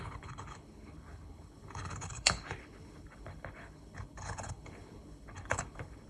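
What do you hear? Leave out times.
Pinking shears cutting through woven tartan fabric in a series of quiet snipping strokes.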